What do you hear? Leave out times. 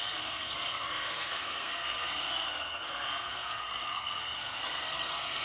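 WPL B16 six-wheel-drive RC truck's small electric motor and gearbox whining steadily as it drives through mud and water.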